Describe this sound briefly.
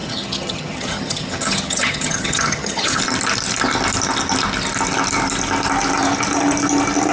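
Water poured from a clear plastic jug into a plastic spray bottle, trickling and splashing inside the bottle.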